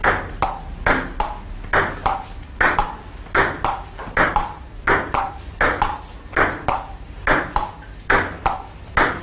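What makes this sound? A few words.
table tennis ball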